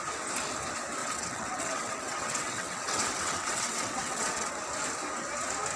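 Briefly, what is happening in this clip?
Airport baggage carousel running: a steady mechanical rumble from the moving slat conveyor as suitcases ride on it, with a faint steady high tone and a few light knocks.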